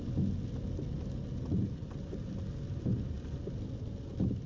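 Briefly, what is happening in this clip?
Car moving on wet streets in heavy rain, heard from inside the cabin: a steady low rumble of engine, tyres and rain on the car.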